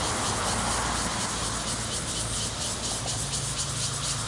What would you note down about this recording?
Cicadas and traffic sound, The weather is very hot, Zoom H2n MS +XY